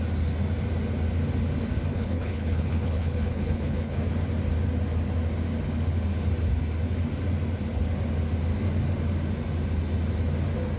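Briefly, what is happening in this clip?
A Pindad hydraulic excavator's diesel engine running steadily with a deep low hum as it digs, heard from inside the cab.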